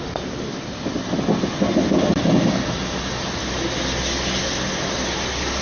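An engine idling steadily, with a flurry of louder irregular knocks about a second in and a hiss rising near the end.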